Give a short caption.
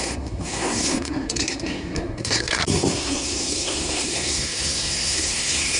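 Aerosol spray paint can hissing.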